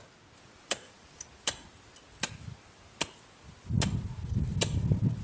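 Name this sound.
hand tool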